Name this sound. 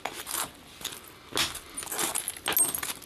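flint knapping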